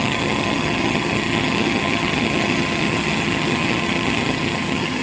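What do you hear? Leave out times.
Small single-cylinder-class engine of an old John Deere riding lawn tractor running steadily under way.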